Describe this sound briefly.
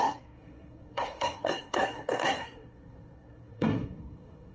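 Kitchen handling sounds of a plastic food container and bowl: knocks, clatters and a short ringing clink as they are set down.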